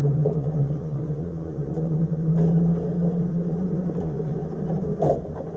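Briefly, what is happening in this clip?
Electric tram running along narrow-gauge track: a steady hum from its traction motors and running gear, with sharp clicks and knocks of the wheels over rail joints at irregular intervals.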